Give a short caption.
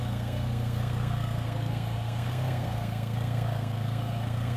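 ATV engine running steadily while driving a rough dirt trail.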